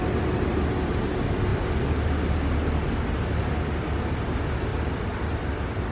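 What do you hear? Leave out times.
Victorian Railways X-class diesel-electric locomotive X31 running as it approaches and passes, hauling heritage wooden carriages whose wheels roll by over the yard tracks.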